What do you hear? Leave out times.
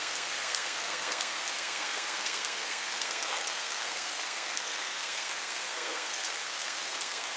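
Thunderstorm rain falling steadily on trees and garden plants: an even hiss with many small drop ticks.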